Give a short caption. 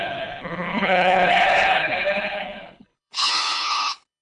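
Sheep bleating.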